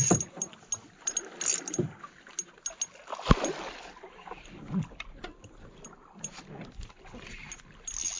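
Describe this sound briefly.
Knocks, clicks and water splashing in a small open boat as a peacock bass is netted at the surface and lifted aboard in a landing net.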